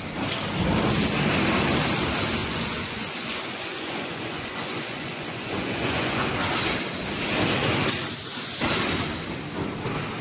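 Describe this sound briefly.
Automatic wire mesh welding machine for 3–6 mm steel wire running: continuous metallic clanking and rattling, with many sharp irregular clanks as the wires are welded and the welded mesh is moved along the machine.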